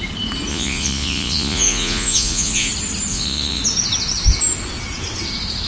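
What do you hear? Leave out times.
Songbirds singing faintly.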